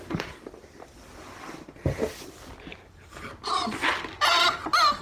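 A dog whining: a run of short, high cries close together in the second half, after a few faint clicks and rustles.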